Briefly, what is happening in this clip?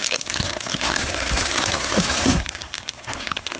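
Plastic packaging wrap crinkling and rustling as it is handled.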